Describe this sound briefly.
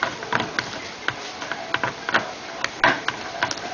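Victorinox Swiss Army knife can opener levered stroke by stroke around the rim of a tin can, cutting the steel lid.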